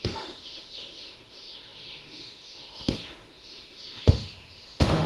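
Small birds chirping and twittering throughout, with a few sharp thumps of a football being kicked, the loudest a little over four seconds in, then a short scuffing noise near the end.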